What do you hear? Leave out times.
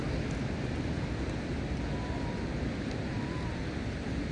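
Wind buffeting the microphone, a steady rushing noise with an uneven low rumble, over the open-air wash of nearby surf.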